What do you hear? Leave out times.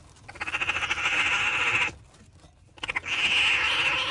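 Raccoon giving harsh, rasping calls. First comes a quick run of short calls.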